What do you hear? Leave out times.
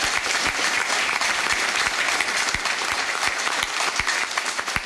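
An audience applauding steadily: the dense, even clatter of many hands clapping.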